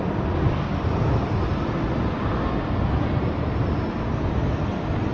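G scale model train running along its track, heard from a camera riding on the train: a steady rumbling roll of wheels on rail.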